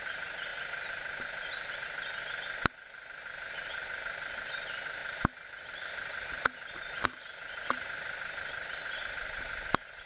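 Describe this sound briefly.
Steady, shrill droning of rainforest insects such as cicadas. About nine sharp clicks cut through it at irregular intervals.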